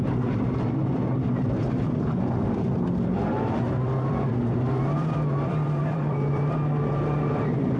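Rally car engine heard from inside the cabin, running steadily under load, its pitch stepping and gliding up and down a few times.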